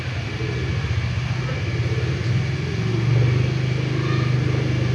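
An engine running steadily with a low, pulsing rumble that grows louder about three seconds in.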